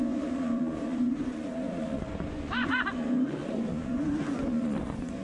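Jet ski engine running at speed, heard from on board, its pitch steady with a few brief dips and rises as the throttle changes, over rushing water and wind. A short whoop of a voice cuts in about two and a half seconds in.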